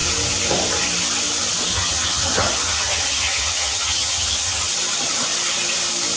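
Pieces of katla fish frying in hot mustard oil, a steady loud sizzle.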